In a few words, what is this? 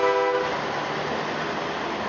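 air horn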